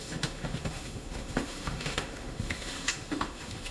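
Hands mixing and rubbing seasoned raw chicken pieces in a stainless-steel colander: wet squishing with irregular small clicks and taps as the meat shifts against the metal.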